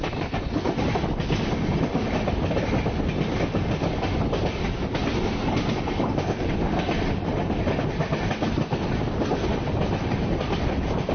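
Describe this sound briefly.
Express passenger train running along the line, heard from aboard: a steady loud rumble with continual rapid clicking of the wheels over rail joints.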